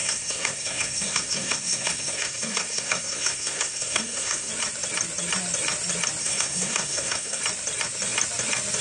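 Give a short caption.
Twin-cylinder model vacuum engine, driven by a vacuum cleaner's suction through a hose, running at speed with a rapid, even clatter of its pistons and valves over a steady hiss of drawn air.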